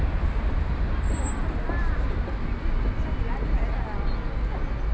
Regional department store shopping mall, Traffic Sound, Street, with moving pedestrians, Binaural recording, Zoom H6+ Soundman OKM II